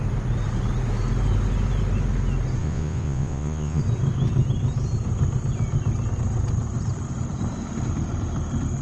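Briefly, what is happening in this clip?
Small boat engine running steadily.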